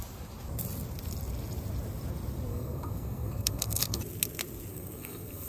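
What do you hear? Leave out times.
Meat sizzling and popping on a grill grate over an open fire.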